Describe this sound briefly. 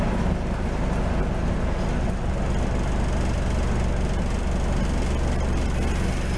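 Scania N94UD double-decker bus's 9-litre five-cylinder diesel engine running steadily, heard from inside the passenger saloon with a deep, even hum and road and body noise over it.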